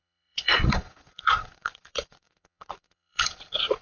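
Close-miked chewing of soft sweet potato and stew: a string of separate wet mouth clicks and smacks, loudest about a second in.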